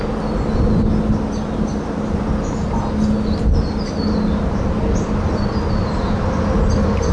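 Outdoor creek ambience: a steady insect buzz with scattered short high chirps. There is a single low thump about three and a half seconds in, and the sound cuts out briefly near the end.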